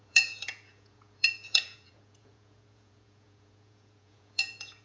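A utensil clinking against a dish in three quick pairs of short ringing clinks: near the start, about one and a half seconds in, and near the end.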